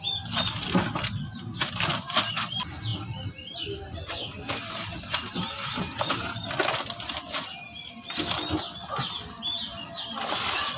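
Scattered knocks and clicks of hands and parts being handled at a vehicle's rear axle and differential housing, with birds chirping in the background and a drawn-out wavering call near the end.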